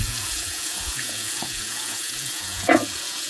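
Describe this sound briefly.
Water running steadily, with a few sharp knocks now and then.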